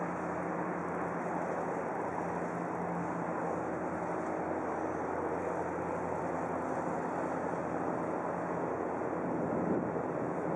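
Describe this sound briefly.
Engine of a small harbour work boat running as it passes close by: a steady low hum over the rush of water from its wake.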